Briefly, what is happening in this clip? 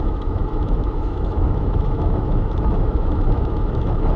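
Steady rush of riding a bicycle on asphalt, heard from a camera on the moving bike: wind on the microphone and tyre noise, with a few light clicks.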